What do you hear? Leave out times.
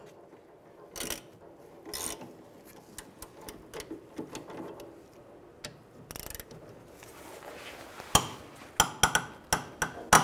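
Hand ratchet clicking as it is swung back and forth on the 14 mm caliper bracket bolts, turning them out.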